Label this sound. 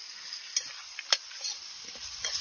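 frying food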